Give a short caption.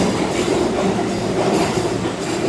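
Keihan electric commuter train running along the platform, wheels clattering over the rails.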